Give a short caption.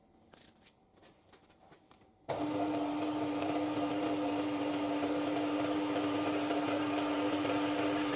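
A few light clicks.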